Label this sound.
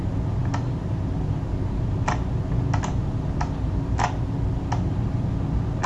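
computer mouse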